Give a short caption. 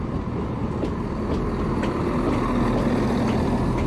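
Class 170 Turbostar diesel multiple unit pulling out under power: its underfloor diesel engines rev up, and the note grows louder as the carriages roll past, with wheel noise and a few sharp clicks.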